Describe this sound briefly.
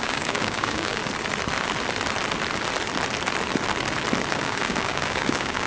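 Steady rain falling on wet pavement, a constant even hiss with the patter of drops.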